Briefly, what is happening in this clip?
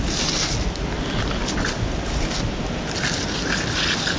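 Rustling and crunching in dry leaf litter, in short irregular bursts, over a low rumble of wind on the microphone.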